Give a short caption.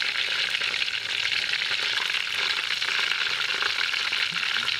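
Chicken drumsticks deep-frying in hot oil in a wok.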